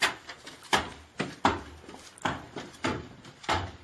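Footsteps of two people climbing bare concrete stairs: a run of short scuffs and slaps, roughly one every half-second to second.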